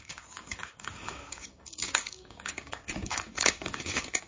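Irregular plastic clicks and rattles from a toy car's remote controller being handled and turned over in the hands.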